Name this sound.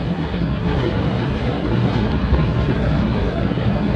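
bus engine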